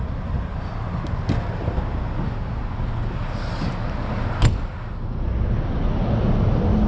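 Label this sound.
engine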